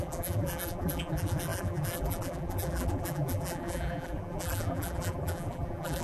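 Felt-tip marker writing block capital letters on paper: a quick, faint run of short strokes.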